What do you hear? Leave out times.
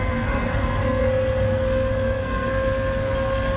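Inside a carriage of an MTR East Rail Line MLR electric train (Metro-Cammell EMU), with a strong traction-motor whine rising slowly in pitch as the train gathers speed.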